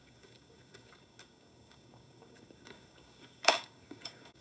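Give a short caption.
A person chewing soft yellow dragon fruit close to the microphone, with faint wet mouth clicks.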